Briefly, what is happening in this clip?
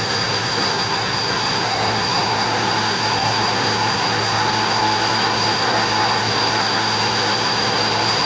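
Small tractor engine running steadily under load as the tractor drags a levelling board through a flooded paddy on cage wheels, with a steady high-pitched tone above the engine hum.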